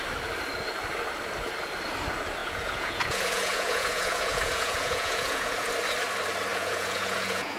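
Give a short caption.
Hot spring water rushing and gurgling in a rock-lined spring pool.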